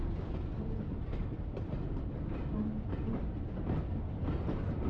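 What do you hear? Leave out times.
A heritage railway train running along the track, with a steady rumble and the click of wheels over rail joints.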